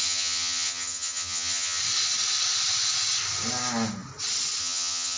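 Refrigerant gas from the freon tank hissing out of a loosened charging-hose fitting at the manifold gauge, purging air from the hose before charging. It is a steady, high hiss that breaks off briefly about four seconds in, then resumes.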